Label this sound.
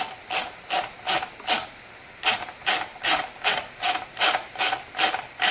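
hose clamp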